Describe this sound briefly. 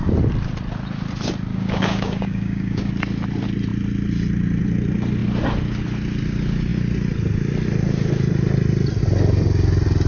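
A small engine running steadily.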